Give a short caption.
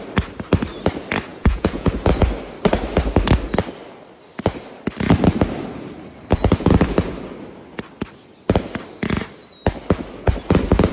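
Aerial fireworks firing shot after shot: launch thumps, bursts and crackling.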